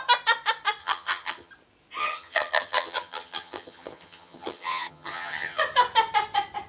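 A person laughing in three bouts of quick ha-ha pulses, about six a second, with short breaks between the bouts.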